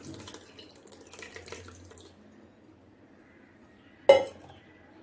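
Curdled milk and whey pouring from a pot into a cotton cloth over a strainer, splashing and draining, then fading out after about two seconds. A single sharp knock about four seconds in.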